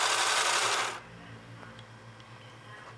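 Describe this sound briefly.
Small battery-powered electric motor in a 1960 Ideal Astro Base toy running steadily with a mechanical whir and a low hum.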